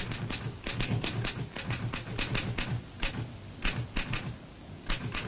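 Manual typewriter being typed on: irregular sharp keystrokes in short runs with brief pauses between them, stopping shortly before the end.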